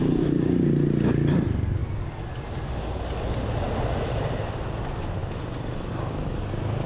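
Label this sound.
wind noise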